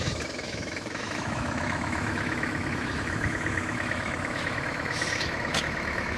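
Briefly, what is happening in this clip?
Toyota pickup truck's engine running steadily at low speed as it crawls through deep snow.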